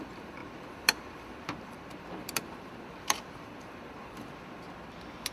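Several sharp, separate clicks, five or so, from plastic high-voltage cable connectors being handled and snapped together under a Toyota Mirai, over steady factory background noise.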